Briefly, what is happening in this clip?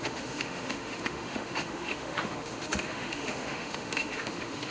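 Close-miked chewing of a mouthful of nasi kandar (rice with curry), with soft wet mouth clicks and smacks scattered irregularly throughout.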